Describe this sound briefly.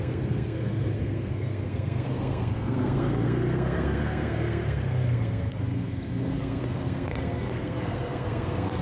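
Low, steady rumble of a motor vehicle engine running nearby.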